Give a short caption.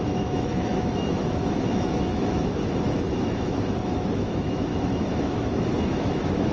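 Long metro-station escalator running, heard while riding it.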